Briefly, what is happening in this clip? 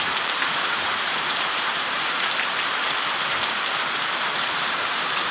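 Steady rain falling on grass and foliage, an even hiss.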